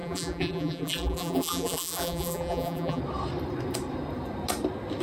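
Mouth chewing and crunching Doritos tortilla chips close to the microphone, with scattered crisp crunches that bunch together about two seconds in.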